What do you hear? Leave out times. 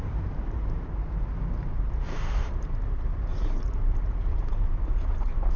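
A person slurping noodles from chopsticks.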